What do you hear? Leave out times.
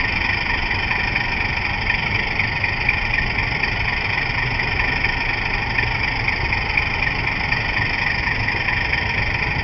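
Model train running along the track, heard from a camera riding on it: a steady high mechanical whine with light scattered clicks.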